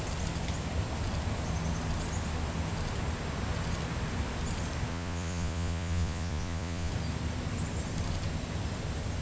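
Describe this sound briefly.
Outdoor background noise with a steady low hum and scattered faint bird chirps.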